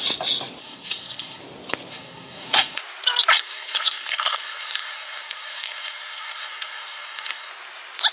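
Light clicks and scratches of thin steam-bent wooden strips being handled and fitted together, with one sharper click about two and a half seconds in.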